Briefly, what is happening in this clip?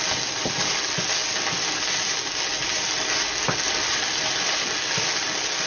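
Chopped onions sizzling in oil in a wok, stirred with a wooden spoon that gives a few light knocks against the pan.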